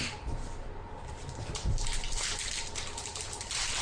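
Football trading cards and their packaging being handled by hand: a sharp click just after the start, then rustling and crinkling from about two seconds in, loudest near the end.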